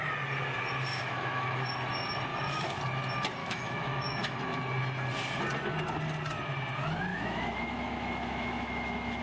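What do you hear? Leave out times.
Diesel engine of an automated side-loader garbage truck running with a whine above it that follows the engine speed.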